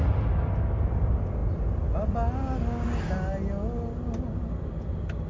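Heavy low wind rumble on the microphone, with engine and road noise from a moving vehicle. A person's voice rises and falls briefly about halfway through.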